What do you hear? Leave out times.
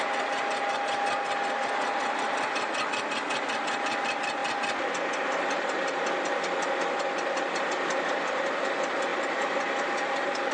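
Milling machine face-milling (decking) the cast-iron deck of a Willys L-134 engine block flat: a loud, steady, rapid clatter of the cutter's teeth over a steady hum.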